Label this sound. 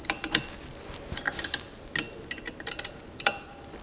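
bicycle pedal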